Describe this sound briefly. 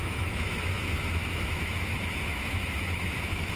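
Steady, unbroken rush of wind blasting over a camera's microphone during wingsuit freefall.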